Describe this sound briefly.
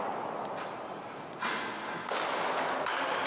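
A baseball bat striking a ball in batting practice.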